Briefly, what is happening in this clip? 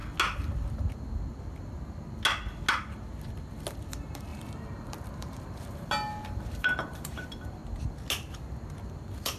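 Scattered sharp clicks and knocks of a metal root pick jabbing into a mini Ficus bonsai's root ball, loosening the roots.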